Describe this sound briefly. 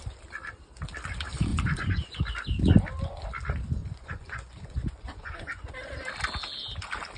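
Indian Runner ducks quacking and chattering in a series of short calls.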